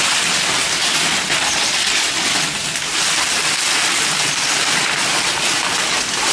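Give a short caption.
A blade chopping into a banana plant's trunk: about a dozen sharp strokes at uneven intervals.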